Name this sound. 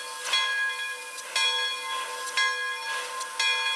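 locomotive bell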